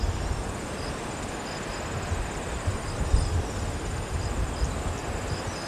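Insects trilling: a steady high-pitched buzz with short chirps repeating at irregular intervals, over an uneven low rumble.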